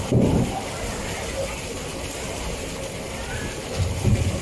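A hollow plastic barrel being knocked about by a polar bear, giving a sudden heavy thud about a third of a second in and two more near the end, over a steady rush of water.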